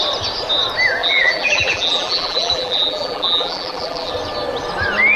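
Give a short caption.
Many small birds chirping, a busy mix of short calls scattered throughout over a steady hiss.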